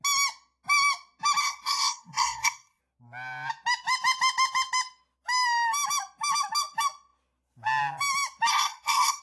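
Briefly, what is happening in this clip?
Corrector combination mouth-blown goose call sounding goose honks in about a dozen runs with short pauses between them. Some runs are fast strings of short clucking honks; others are longer honks that bend upward in pitch.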